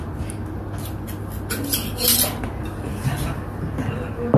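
Metal spoon stirring and scooping thick lentil stew in a serving dish, with a few light clinks of the spoon against the dish; the sharpest comes near the end.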